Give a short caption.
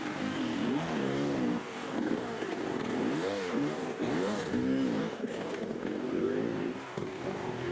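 Husqvarna enduro dirt bike engine revved in repeated short blips.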